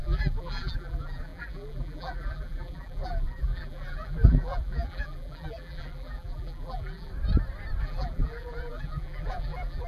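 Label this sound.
goose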